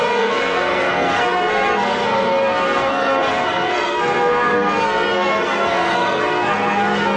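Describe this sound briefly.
Church bells rung full-circle in changes (English change ringing), heard close up from the bell chamber just above the bells: an unbroken run of overlapping bell strikes, each ringing on into the next.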